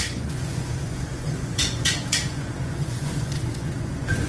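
Metal grill utensils clattering: a clank just after the start, then three quick clinks around one and a half seconds in, over a steady low hum.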